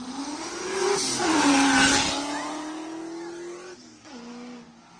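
A car accelerating hard past the crowd, its engine note climbing, dipping once about one and a half seconds in, then climbing again. It is loudest about two seconds in and fades away after about four seconds.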